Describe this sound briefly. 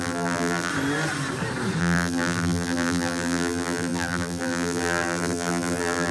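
Drift cars' engines revving hard, rising and falling again and again, over the screech of tyres spinning and skidding sideways on asphalt.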